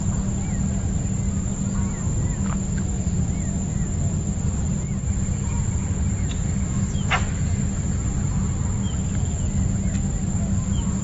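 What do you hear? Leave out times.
Open-air rural ambience over a flooded rice field: a steady low rumble, a constant high insect whine and scattered faint chirps.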